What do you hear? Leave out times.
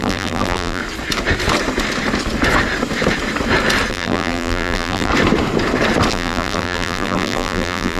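Mountain bike riding fast down a rough dirt downhill trail: continuous clattering and rattling of the bike over roots and rocks.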